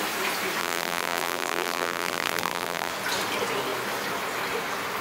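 Steady, even hiss of water boiling hard in a large noodle pot, with a few faint clicks.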